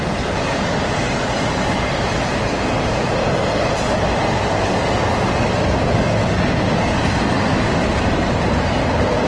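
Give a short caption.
Double-stack intermodal freight train's well cars passing at speed: a loud, steady rolling noise of steel wheels on rail that keeps up without a break.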